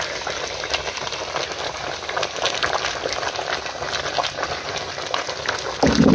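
Vegetable stew simmering in an open cast-iron potjie over a wood fire: a steady fine bubbling crackle. A brief louder sound comes about five and a half seconds in.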